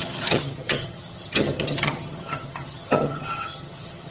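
Irregular light metallic clicks and knocks, about six of them, with some rubbing, from the lathe and its steady rest being handled, over a steady low hum.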